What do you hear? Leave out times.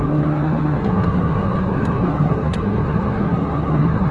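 Light aircraft's carburetted piston engine idling steadily, its propeller turning slowly, heard from inside the cockpit as an even hum.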